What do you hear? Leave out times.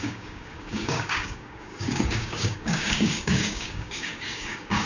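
Mixer grinder parts and their packaging being handled while unboxing: irregular rubbing and rustling with a few soft knocks.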